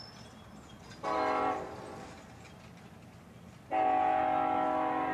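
Union Pacific locomotive's air horn sounding a crossing signal: a short blast about a second in, then a long blast beginning about four seconds in, a chord of several steady tones. Together with the long blast just before, this is the end of the long-long-short-long warning for a grade crossing.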